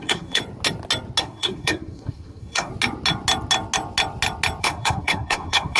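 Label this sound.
metal tapping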